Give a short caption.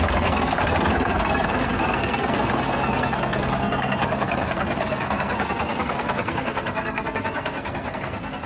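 Wirtgen W100 CFi cold planer milling off asphalt, its engine and cutting drum running steadily under a faint held whine, while the conveyor drops planings into a tipper truck.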